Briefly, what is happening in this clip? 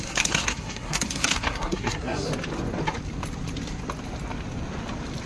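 A vehicle crawling along a rough dirt track, heard from inside the cab as a steady low rumble.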